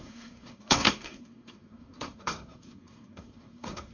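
Garage-door mail slot clacking as mail is pushed through it: a few sharp knocks, one about a second in, two around two and a half seconds, and one near the end. Underneath runs the low, steady 60-hertz hum of a mid-1950s Ilg Model 83 exhaust fan's motor.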